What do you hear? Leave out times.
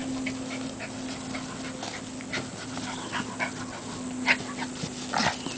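A rat terrier and a pit bull playing rough.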